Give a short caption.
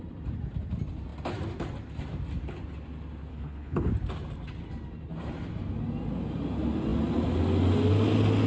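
Automated side-loader garbage truck at work.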